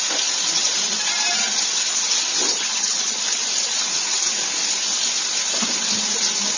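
Food sizzling in an oiled frying pan on a gas burner: a steady hiss with faint scattered crackles.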